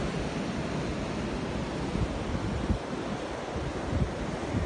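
Atlantic Ocean surf breaking and washing in steadily, with wind buffeting the microphone in irregular low gusts.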